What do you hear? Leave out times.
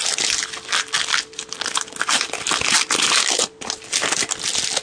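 Foil trading-card pack wrappers crinkling and tearing as packs are opened, with cards handled and set down on the table. It comes in repeated bursts.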